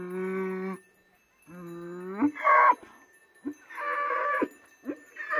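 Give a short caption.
Cattle mooing repeatedly: three long, low, steady moos.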